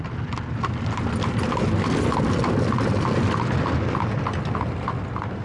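Horse hoofbeats in an even rhythm of about three a second, getting louder toward the middle and then fading as the horse passes close.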